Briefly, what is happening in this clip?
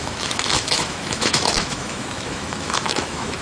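A dachshund chewing and tearing at a dried pollock fish chew: irregular dry crunches and crackles that come in clusters, with short quieter gaps between them.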